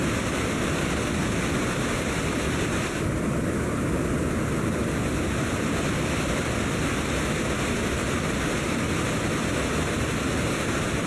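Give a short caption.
Mountain river rushing steadily over boulders, an even, unbroken sound of water.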